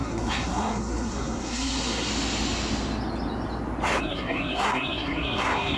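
A woman breathing: a long inhale through the nose in the middle, then four short, sharp puffs of breath out through pursed lips, about a second apart, near the end. Birds chirp in the background.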